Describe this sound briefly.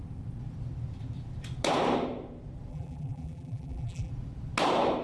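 .22 Walther GSP target pistol shots, echoing in an indoor range.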